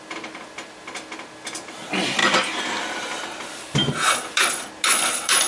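Metal clanks and clicks from an AR-15 rifle and tools being handled and set in a bench vise to remove the barrel: a clatter about one and a half seconds in, then a dull knock and a few sharp clicks and knocks over the last two seconds.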